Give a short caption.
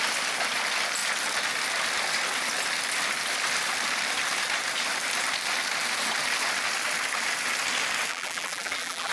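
Hailstorm.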